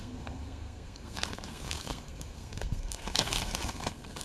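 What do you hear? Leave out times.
Plastic packaging crinkling and tearing as hands rip open a tape-sealed black plastic mailer bag and handle a thin plastic bag. It is a continuous crackle with a few sharper rips.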